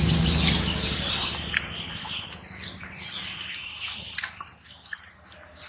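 Fingers squishing and mixing rice with fish curry on a steel plate, with birds chirping in the background. A louder low rumble starts suddenly at the beginning and fades away over about three seconds.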